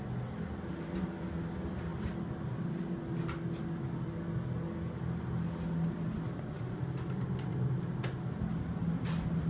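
Dover traction elevator cab in motion: a steady low hum from the car and its machinery, with a few light clicks scattered through.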